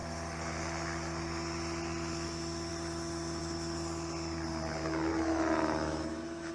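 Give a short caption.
Tron 5.5 RC helicopter in flight, its rotor and drivetrain making a steady whine at constant head speed.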